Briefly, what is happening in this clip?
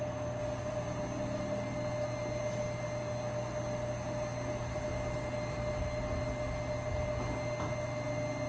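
A steady machine hum with one constant, fairly high tone over a hiss, unchanging throughout.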